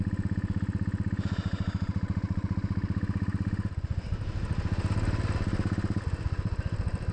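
Royal Enfield Bullet's single-cylinder four-stroke engine running under way with its steady, rapid thump of firing pulses, the note easing off briefly about halfway through before the throttle picks up again.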